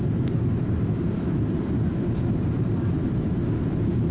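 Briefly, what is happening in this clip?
Steady low rumble of a Boeing 787 Dreamliner's passenger cabin, engine and airflow noise heard from a window seat, holding an even level throughout.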